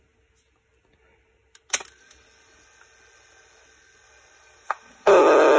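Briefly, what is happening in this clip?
Phonotrix 88 pocket tape recorder in playback.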